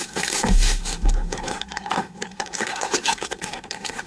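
A trading-card box being opened by hand: its wrapping and packs crinkle and tear in short irregular crackles, with a soft bump about a second in.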